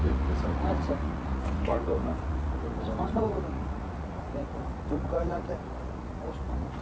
Berlin: Vermessungspunkt Friedelstraße / Maybachufer - Klangvermessung Kreuzkölln ::: 03.06.2011 ::: 01:51